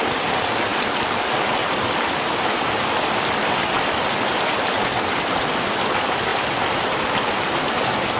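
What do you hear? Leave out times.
Heavy rain pouring down steadily: a dense, even hiss of falling drops with no let-up.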